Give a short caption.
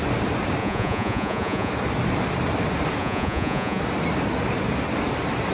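Steady, loud rush of water pouring out of a land-drainage pumping station's outfall, an unbroken roar with no rise and fall.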